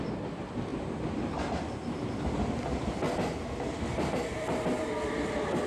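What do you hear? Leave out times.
An electric train pulling into the neighbouring platform track.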